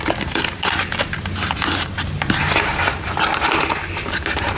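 Small cardboard box of gouache paint tubes being opened by hand, its end flap pulled back and a tube taken out: light crinkling of the card and a scatter of small clicks and taps, the sharpest about a second in.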